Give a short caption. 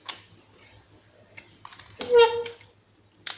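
Plastic 3x3 Rubik's cube being turned fast by hand: dense runs of rapid clicking as the layers rotate, broken by short pauses, over a faint low hum.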